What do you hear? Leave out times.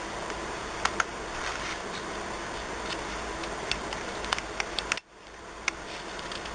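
Steady, fan-like hiss of room noise with scattered small clicks.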